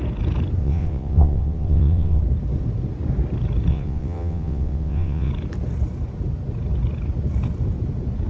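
House cat purring quietly and steadily. A soft knock comes about a second in.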